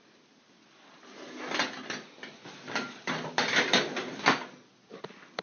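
A quick, irregular clatter of clicks and knocks lasting about three seconds, followed by a few scattered single clicks near the end.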